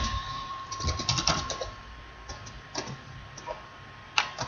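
Computer keyboard typing in short bursts of quick keystrokes with brief pauses between them, as text is entered into form fields.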